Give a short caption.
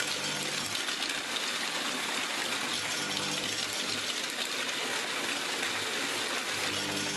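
Elizabeth brush box feeding softgels into blister pockets on a blister packaging line running at full feed, about 400 softgels a minute per line. It makes a steady, dense noise of many small impacts over a low machine hum that comes and goes.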